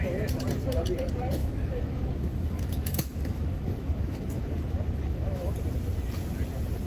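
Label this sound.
siren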